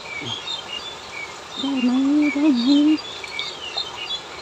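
Small birds chirping in many quick, short notes, with a wavering, drawn-out voice about two seconds in that lasts about a second.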